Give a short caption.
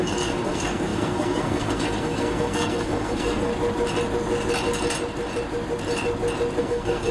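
Drewry 200 hp diesel locomotive (built 1953) idling at a standstill, a steady throbbing engine note.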